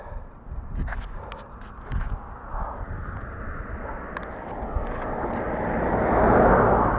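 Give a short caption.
Wind rumbling on the microphone of a handheld GoPro.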